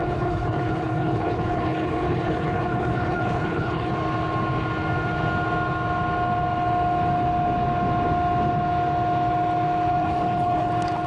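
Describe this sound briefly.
Claas Jaguar 970 forage harvester chopping sorghum under load, its V8 engine and chopping gear making a steady drone with high, steady whining tones, together with the tractor hauling the silage trailer alongside.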